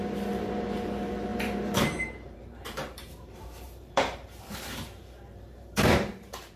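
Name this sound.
kitchen appliance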